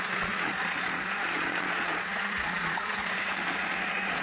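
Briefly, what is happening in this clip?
Handheld immersion blender running in thick chocolate cake batter with a steady motor whine.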